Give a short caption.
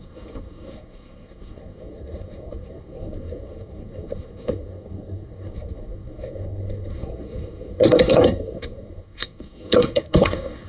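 Crafting handling noise: a hot glue gun and a yarn-wrapped wire stem being worked by hand on a wooden table.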